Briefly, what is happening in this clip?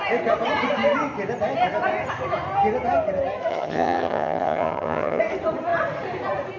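A group of people talking and calling out over one another: steady, overlapping chatter with no single clear speaker.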